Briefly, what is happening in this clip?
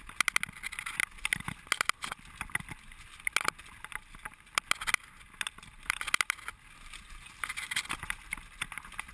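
Mountain bike descending fast over a rocky dirt trail: tyres crunching over loose stones and the bike rattling with frequent sharp knocks, under wind rush on the camera microphone.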